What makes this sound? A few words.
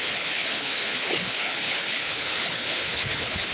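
river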